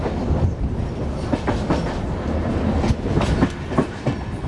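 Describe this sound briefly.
Passenger train coaches rolling over yard points and rail joints: a steady rumble with irregular clattering knocks from the wheels crossing the switches.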